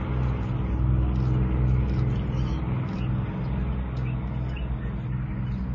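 Avro Lancaster's four Rolls-Royce Merlin V12 engines droning as the bomber approaches low: a steady low hum that swells and fades in a slow throb.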